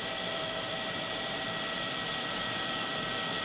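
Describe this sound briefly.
Helicopter running steadily in flight: a constant whine of several steady tones over an even rush of engine and rotor noise.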